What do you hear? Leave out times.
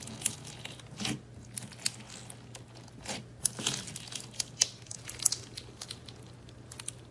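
Clear slime packed with foam beads being squeezed, folded and stretched by hand, giving many crisp crackles and pops from the beads in irregular clusters.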